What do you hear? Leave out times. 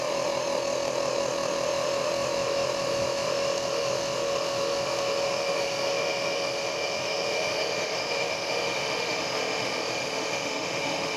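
Micro lathe's small electric motor running steadily as it spins a wooden dowel.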